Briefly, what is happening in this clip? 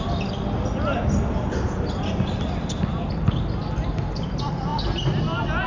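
Football players' shouts and calls on an outdoor hard-court pitch, with scattered thuds of the ball being kicked and bouncing on the hard surface.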